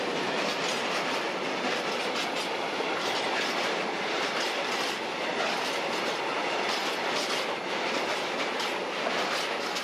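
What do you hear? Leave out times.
Freight wagons rolling past close by, their wheels clattering steadily over the rail joints with a dense rumble and many quick knocks.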